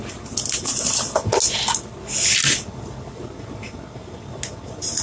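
Light rustling and scraping of hands handling craft supplies on a tabletop, with a few sharp clicks and a louder swish about two and a half seconds in, then only faint ticks.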